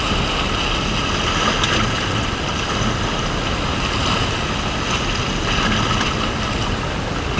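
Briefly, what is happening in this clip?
Small sea waves washing and splashing over shoreline rocks, a steady wash of water noise. A faint pitched sound swells and fades several times over it.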